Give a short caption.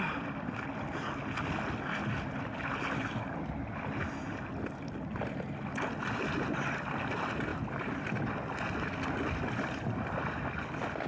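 Water splashing and thin, brittle lake ice crunching and cracking as a person in a drysuit kicks and tries to crawl out of a hole in the ice, with many small crackles throughout. The ice is too weak to bear his weight and keeps breaking.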